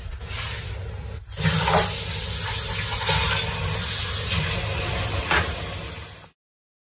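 Steady background hiss with a few soft clicks or knocks, cutting off abruptly into silence near the end.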